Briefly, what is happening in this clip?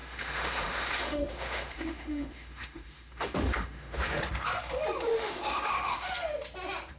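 Dried basil salt being scraped off a metal baking sheet and poured through a plastic funnel into a glass jar.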